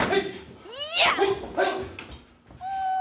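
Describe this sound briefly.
Animal cries as in a fight.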